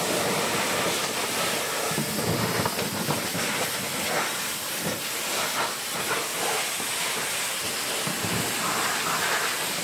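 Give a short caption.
Pressure-washer lance spraying a steady high-pressure jet of water onto a car's alloy wheel and tyre, a continuous hiss.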